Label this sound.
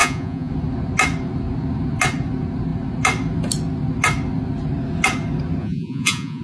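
metronome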